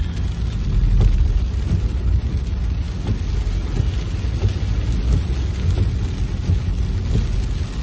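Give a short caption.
Heavy rain hitting a moving car's windshield and roof, heard from inside the cabin as a steady hiss full of small drop hits over the car's low road rumble.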